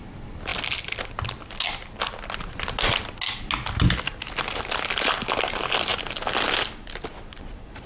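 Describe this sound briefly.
SATA cables being handled and plugged in inside a PC case.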